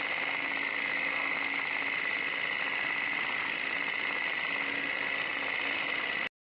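Steady mechanical whirring hiss with a faint low hum underneath, holding even throughout and then cutting off suddenly about six seconds in.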